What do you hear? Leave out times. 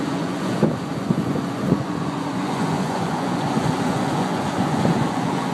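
Steady road and wind noise heard from inside a car driving at highway speed: tyres on pavement and air rushing past, with a few small knocks.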